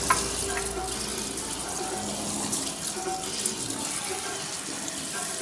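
Water running steadily from a salon shampoo basin's hand sprayer onto hair and into the basin.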